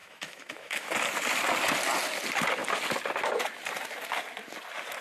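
A tackle ending in a crash into snow: about half a second in, a loud burst of scuffling, crunching and knocks as two people and a plastic step stool go down, easing off over the next few seconds.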